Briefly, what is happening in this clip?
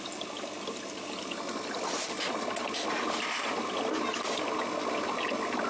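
Aquarium sponge filters bubbling, a steady trickle of water and air, with a handful of brief louder clicks scattered through.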